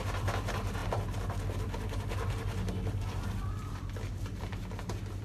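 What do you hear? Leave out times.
Shaving brush working tallow-based shaving-soap lather over the face.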